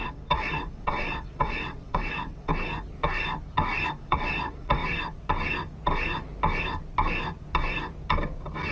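A small metal part rubbed back and forth by hand on sandpaper laid flat, an even run of scraping strokes at about two a second.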